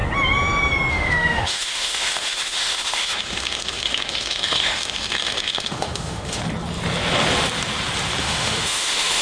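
Food sizzling and crackling in a cast-iron pan over a wood fire, a steady hissing crackle full of small pops. Before it, for about the first second and a half, a short whistle-like tone dips slightly in pitch.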